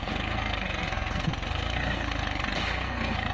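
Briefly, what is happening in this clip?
Swaraj farm tractor's diesel engine running steadily with a low, even chug.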